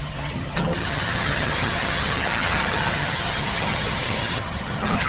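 Cooking oil pouring from a large metal tin into a cast-iron cauldron, a steady splashing stream into the oil already in the pot, with a short knock about a second in and another near the end.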